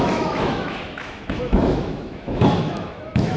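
Wrestlers' bodies hitting the canvas of a wrestling ring: about five separate thuds as a fighter is swept off his feet and pinned, the later ones fitting the referee's hand slapping the mat for the pin count.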